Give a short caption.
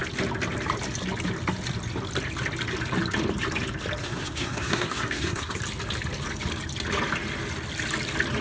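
Distilled white vinegar pouring from a plastic gallon jug and splashing onto a rusty steel artillery wheel lying in a metal tub.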